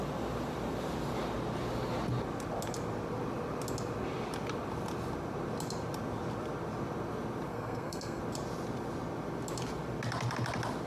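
Typing on a computer keyboard: scattered single keystrokes, then a quick run of several keys near the end.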